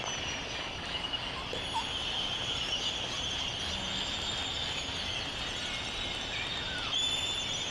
United States Minor Outlying Islands - Laysan albatross soundscape
Sand Island ... Midway Atoll ... open lavalier mics ... bird calls ... laysan albatross ... white terns ... black noddy ... bonin petrels ... background noise ...